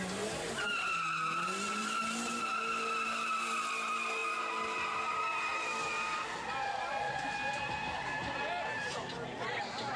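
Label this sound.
tire squeal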